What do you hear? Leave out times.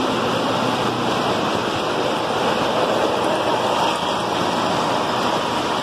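Model trains running on tubular three-rail O-gauge track, their metal wheels and motors making a steady rushing rumble.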